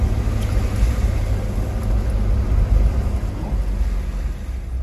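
Mahindra Thar 4x4 on the move: a steady low rumble of engine and road noise.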